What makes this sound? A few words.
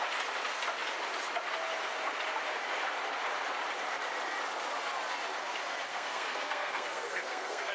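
steam whistle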